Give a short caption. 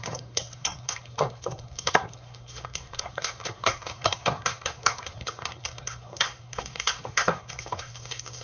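A fork beating eggs in a glass baking dish.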